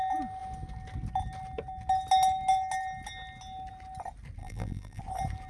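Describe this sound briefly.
Metal cowbell on a cow's neck clanking and ringing as the cattle walk away from the water trough.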